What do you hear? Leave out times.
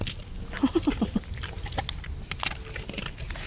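Dog paws and steps scuffing and clicking on a gravel path as a dog noses at a cat.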